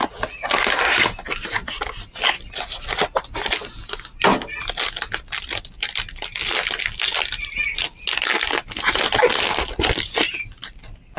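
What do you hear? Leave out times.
Plastic wrap being torn and crinkled off a sealed Topps Triple Threads baseball card box, with short knocks and rubs of the cardboard box being handled.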